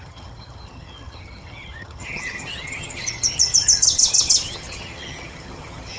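Steady rain falling in a garden, with birds chirping. About halfway through, one bird gives a loud, rapid run of high repeated notes lasting over a second.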